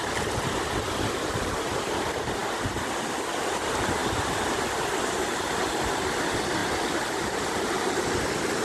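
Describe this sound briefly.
Small waterfall cascades pouring into a pool: a steady rush of falling water.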